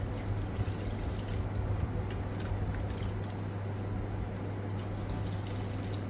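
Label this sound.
food washing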